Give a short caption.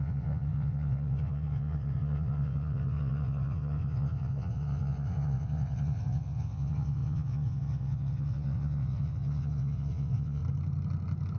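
Hot-rodded 1927 Ford roadster's engine idling steadily through open, unmuffled chrome headers.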